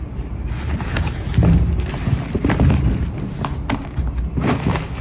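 Handling noise: a few separate knocks with rustling between them as cables are moved about in a foam-lined packing crate, the loudest knock about one and a half seconds in.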